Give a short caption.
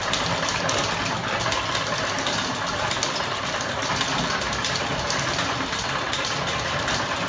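Homemade ornithopter engine, a crank-wheel mechanism driven by a battery-powered electric motor, running steadily with a fast, even mechanical clatter.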